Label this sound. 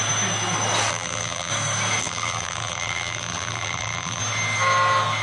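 reversing beeper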